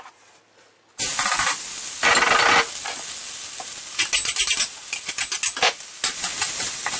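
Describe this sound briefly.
Chicken pieces sizzling in a hot wok as they are tossed with a metal wok spatula.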